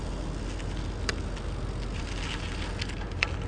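Steady low rumble of wind on the microphone and tyres rolling on asphalt as a bicycle slows and turns, with a couple of faint clicks.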